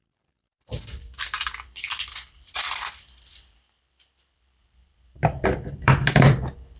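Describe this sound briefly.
AAA batteries being fitted into the plastic battery compartment of a Casio fx-CG50 graphing calculator: a string of knocks and clicks as each cell is pressed in against the spring contacts, with a few brief scraping rustles in between.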